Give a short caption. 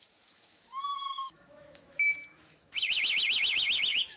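Pet birds, parrots among them, calling: a loud burst of rapid squawking chatter.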